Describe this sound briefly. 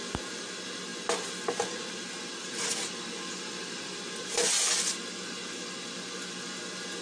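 Steady hum with a faint hiss from a Londinium L1 lever espresso machine while a single shot pours.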